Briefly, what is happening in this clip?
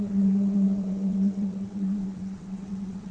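A steady low droning tone with fainter overtones above it, from the horror film's soundtrack playing on the television.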